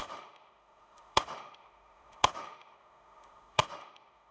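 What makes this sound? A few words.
gun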